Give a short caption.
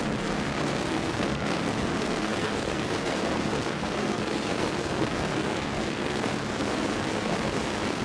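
Kawasaki KLR650's single-cylinder engine running steadily at cruising speed, with heavy wind rush over the microphone.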